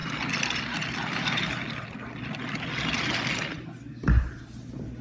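Rattling, rolling noise of a wooden toy train pushed by hand along a wooden track, which stops a little before four seconds in. A single low thump follows.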